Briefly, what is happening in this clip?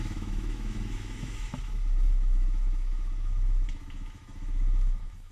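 Motorcycle engine running at low speed with rattling from the bike and mount, heard through a vehicle-mounted action camera.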